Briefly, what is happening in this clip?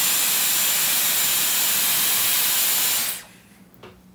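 Dyson Airwrap hair styler blowing air with a faint high whine, in three bursts that start and stop abruptly.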